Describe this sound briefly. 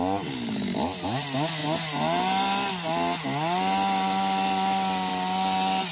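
Two-stroke Stihl chainsaw at full throttle, cutting through the trunk of a ketapang (tropical almond) tree.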